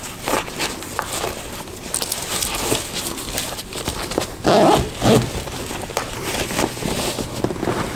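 Bootlaces being pulled through the hooks and tied on a pair of boots: light rustling and small clicks, with two louder pulls about five seconds in.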